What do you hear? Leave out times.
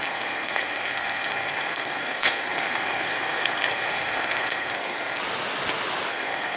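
Campfire crackling faintly: sparse, irregular ticks and pops.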